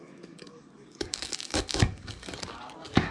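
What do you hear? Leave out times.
A knife cutting through the crisp crackling skin of roasted pork belly on a wooden board.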